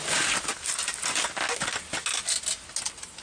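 Irregular rustling with many small clicks and knocks, from a person moving close to the microphone and handling gear, thinning out near the end.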